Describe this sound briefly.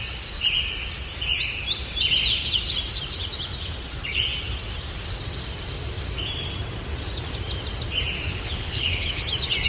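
Small forest birds calling, many short high notes in quick repeated phrases, over a steady low background rumble.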